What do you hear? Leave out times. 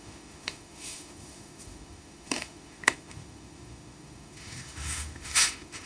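A heart-shaped plastic toy makeup palette being handled and pried open: scattered sharp plastic clicks and snaps.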